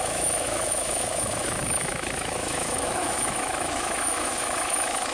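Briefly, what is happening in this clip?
Eurocopter EC135 air ambulance helicopter running at full power, its turbines and rotor making a loud steady noise as it lifts off and climbs away.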